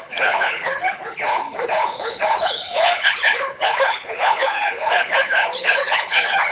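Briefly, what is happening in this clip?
Many dogs barking and yelping together in a continuous, overlapping chorus.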